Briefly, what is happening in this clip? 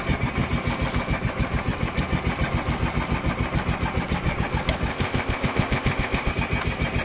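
Small outrigger fishing boat's engine idling, a steady rapid chugging beat throughout.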